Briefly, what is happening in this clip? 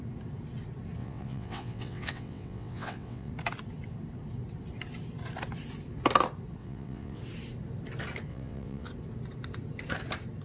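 Scattered light clicks and scrapes of hands handling a paper 3D-puzzle train model.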